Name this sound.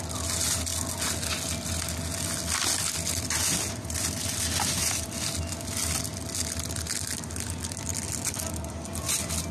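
plastic bag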